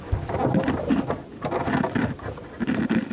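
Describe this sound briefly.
Plastic rear spoiler being pressed onto a car's back door: a series of separate clicks and knocks as its four retaining clips snap into place.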